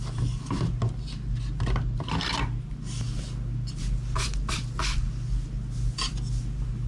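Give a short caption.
A Corsair SF450 power supply being fitted by hand into a Dan A4 metal PC case: scattered clicks, knocks and rubbing of the metal parts and cables.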